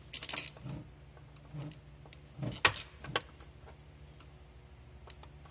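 Scattered clicks and rattles of a screwdriver and wires being handled in a hot tub's control pack while the cord's connections are loosened and pulled out, with one sharp click about two and a half seconds in.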